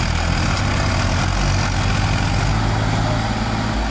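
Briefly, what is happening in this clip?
Diesel farm tractor engine running in a muddy paddy field.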